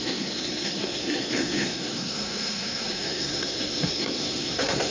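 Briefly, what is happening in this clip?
Small electric motor of an H0/00-scale model tram running, a steady high whir, with the wheels clicking now and then over the track and pointwork.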